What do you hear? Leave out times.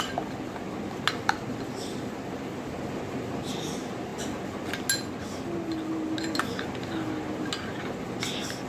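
A metal spoon stirring a thick, wet spice paste in a ceramic bowl: a steady scraping with frequent irregular clinks of metal against china.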